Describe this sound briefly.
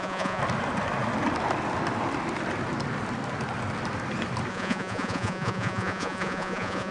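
Model freight train wagons rolling past on the layout's track: a steady rumble of small metal wheels on the rails with fine, rapid clicking.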